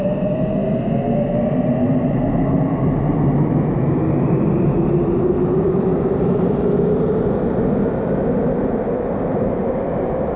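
Namboku Line subway train pulling out of the station. Its electric traction motors give a whine that rises slowly in pitch as it gathers speed, over a steady rumble of wheels on rails.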